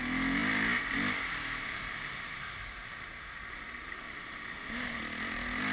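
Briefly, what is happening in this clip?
A vehicle engine accelerating and easing off again and again, its pitch rising with each pull, over a steady high hiss of wind or road noise.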